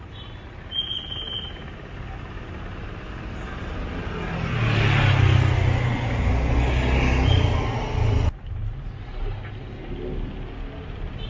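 Road traffic going by: a vehicle engine rumble swells up and passes about five to eight seconds in, then the sound drops off suddenly. A brief high-pitched tone sounds about a second in.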